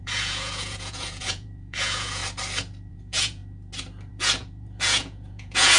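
A small petty knife's edge being stroked across a whetstone with a gritty, rasping scrape. There are two longer strokes, then about six short, quick ones as the edge is finished.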